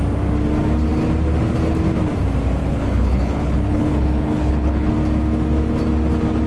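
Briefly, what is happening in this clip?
Volvo B7TL double-decker bus under way, heard from the upper deck: its engine and the vacuum-cleaner-like 'hoover' whine of its cooling fan.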